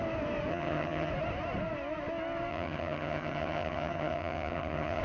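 Walkera QR Ladybird micro quadcopter's four motors and propellers whining loudly close to the microphone, the pitch wavering as the throttle changes, with wind rushing over the microphone. Near the end the whine falls in pitch and fades as the heavily loaded quad drops.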